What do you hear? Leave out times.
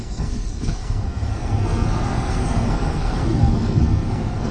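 Edinburgh tram (CAF Urbos 3) running along the street, heard from inside the passenger saloon as a steady low rumble of motors and wheels.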